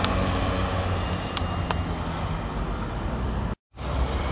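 Road traffic: a passing vehicle's engine hums steadily over a wash of street noise, with a few sharp clicks. Near the end it cuts off abruptly and gives way to a different steady outdoor noise.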